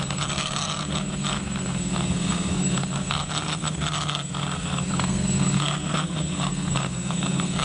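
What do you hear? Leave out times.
Multirotor drone's motors and propellers running steadily, heard from the drone's own microphone, with a high steady whine over the propeller drone.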